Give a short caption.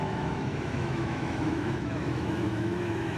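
Steel-block V8 engines of limited late model race cars running laps on a dirt oval, a steady, continuous engine drone with the pitch wavering as cars pass and go round the turns.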